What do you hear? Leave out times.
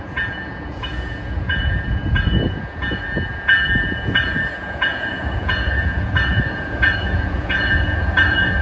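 MBTA commuter rail train, cab car leading with its diesel locomotive pushing at the rear, running into the station: a low rumble that builds as it nears. Over it sounds a steady rhythmic ringing warning signal in quick, even strokes.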